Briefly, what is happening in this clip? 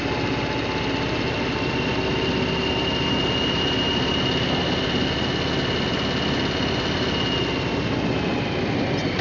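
2021 Harley-Davidson Street Bob 114's Milwaukee-Eight 114 V-twin engine running steadily while the bike is ridden.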